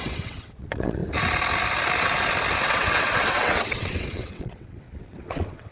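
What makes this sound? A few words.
electric chainsaw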